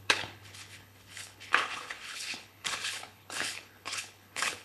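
A deck of large oracle cards being shuffled overhand: a run of short papery slaps and swishes, about two a second.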